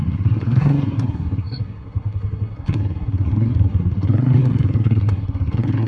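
Motorcycle engine running, its pitch rising and falling as the throttle is worked, with a few light clicks.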